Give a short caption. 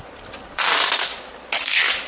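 Packing tape being pulled off its roll in loud rasping strips.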